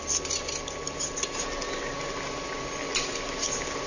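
Metal chopsticks stirring noodles in a metal saucepan of simmering broth, with scattered light ticks and clinks against the pan over a low bubbling. A steady faint hum runs underneath.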